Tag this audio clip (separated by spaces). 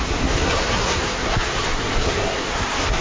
Field-recording Waves